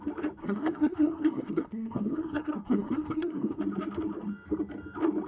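A 3D printer's stepper motors run in short stop-start moves, a buzzing whir with brief high whines between moves, as the print head steps a UV laser from pad to pad over the photoresist.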